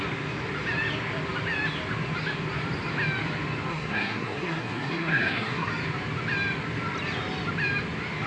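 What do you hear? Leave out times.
Birds calling.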